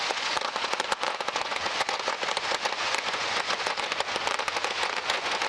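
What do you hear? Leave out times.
Fireworks crackling: a dense, steady rattle of many small pops.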